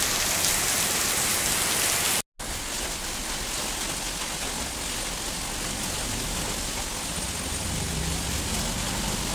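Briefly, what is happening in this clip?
Heavy rain pouring down in a steady hiss.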